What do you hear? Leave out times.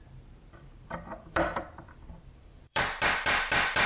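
Small metal parts of an antique cheese wire slicer's gear housing being assembled by hand: a screwdriver turning small screws, two runs of rapid, even clicking, and a stretch of scraping and rubbing of metal on metal.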